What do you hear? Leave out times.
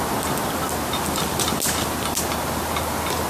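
Wood campfire crackling faintly: a handful of sharp, irregularly spaced pops over a soft steady hiss.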